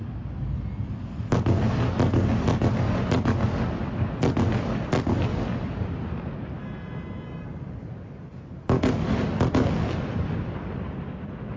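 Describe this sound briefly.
Airstrike explosions over a steady low rumble.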